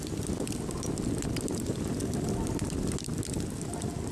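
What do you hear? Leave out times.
Wood campfire burning: a low rushing sound with scattered sharp crackles and pops from the burning logs. It fades in and grows steadily louder.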